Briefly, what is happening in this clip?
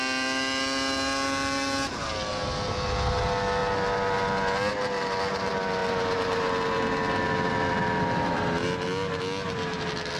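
1981 Arctic Cat El Tigre 6000 snowmobile's two-stroke engine running hard at high revs from on board while racing.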